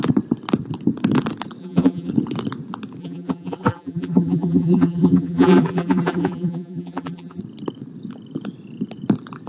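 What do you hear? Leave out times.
Rain falling on and around an outdoor nest-cam microphone: dense, irregular taps of drops over a low rumbling hiss.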